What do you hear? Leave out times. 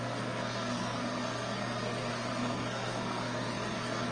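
Corded electric hair clippers running with a steady buzz as they cut hair close to the scalp.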